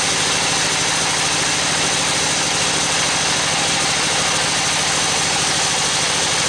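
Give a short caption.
Band sawmill running and cutting lengthwise through a teak log: a steady motor hum under the even hiss of the blade in the wood.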